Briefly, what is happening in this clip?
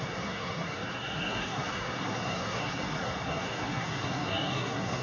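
Boeing 777-300ER's GE90 jet engines at takeoff thrust as the airliner climbs out: a steady, distant roar that grows slightly louder.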